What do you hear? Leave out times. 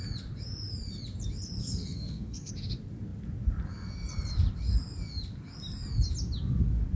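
A small bird calling.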